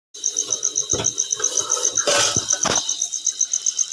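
A cricket chirping in a fast, steady run of evenly spaced high chirps, with a few short knocks, the loudest about two seconds in.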